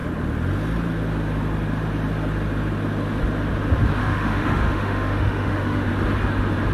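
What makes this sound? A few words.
car exhaust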